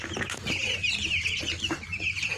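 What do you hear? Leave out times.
A flock of young broiler chicks peeping, with many short high calls overlapping without a break.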